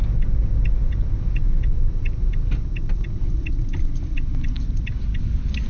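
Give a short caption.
Car engine and road rumble heard inside the cabin while driving a village road.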